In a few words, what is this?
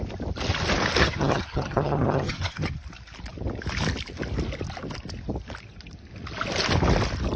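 water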